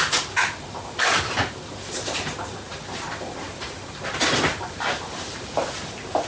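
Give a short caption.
Scattered knocks, clicks and rustles of kitchen things being handled and set down.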